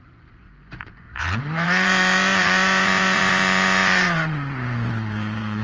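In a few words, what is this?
race car engine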